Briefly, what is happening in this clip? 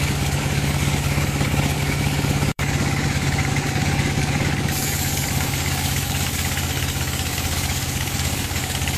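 Band sawmill running steadily, its motor humming under the hiss of the band blade cutting through a log.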